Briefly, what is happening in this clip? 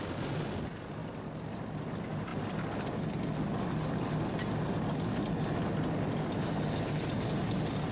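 Small motor vehicle's engine running steadily while riding across the ice, with wind on the microphone.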